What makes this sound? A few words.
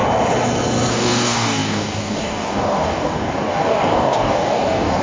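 vehicle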